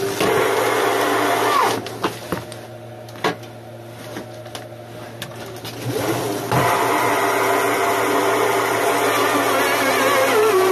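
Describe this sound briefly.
WINDGOO B20 e-bike's electric motor whining under throttle with the wheel spinning unloaded.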